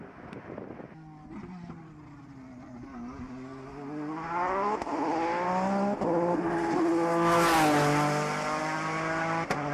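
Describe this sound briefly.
Peugeot 208 T16 Pikes Peak's twin-turbo V6 accelerating hard uphill, its pitch climbing and dropping back with each quick upshift.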